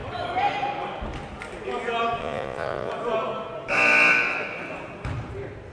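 Voices of people in the gym calling out, with one loud, high, held shout about three and a half seconds in, and a few dull knocks, likely a basketball bouncing on the hardwood floor.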